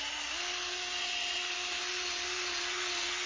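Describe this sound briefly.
Milwaukee cordless mini polisher with a foam pad buffing cutting compound into a car's painted wing mirror after wet sanding.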